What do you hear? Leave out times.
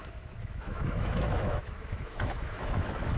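Wind buffeting the microphone over the rumble of a mountain bike rolling on rough ground.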